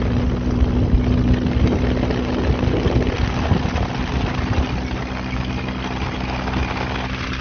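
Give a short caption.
Dune buggy engine running at a steady speed under way on sand, heard from on board over rushing wind noise.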